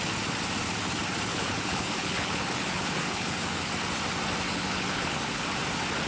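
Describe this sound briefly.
Band sawmill running steadily, its blade cutting lengthwise through a teak log with a continuous, even machine noise.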